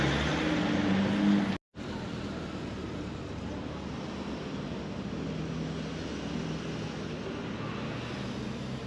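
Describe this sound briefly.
Road traffic.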